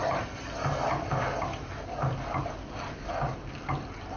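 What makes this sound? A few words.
stirring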